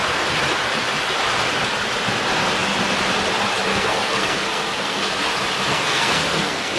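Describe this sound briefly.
Hornby model train running on the layout's track.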